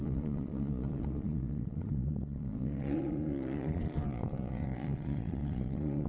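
Steady low rumble of a vehicle in motion, mixed with wind on the microphone. From about three seconds in, a pitched engine drone rises slightly and lasts about three seconds, with a few knocks near the end.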